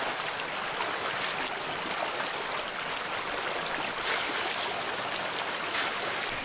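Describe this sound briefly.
Steady rushing of running water.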